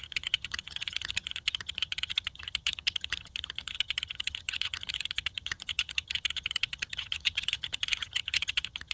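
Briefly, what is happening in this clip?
Steady typing on a 7V mechanical keyboard with lubed and filmed Gateron Black Ink linear switches on a polycarbonate plate, capped with GMK keycaps.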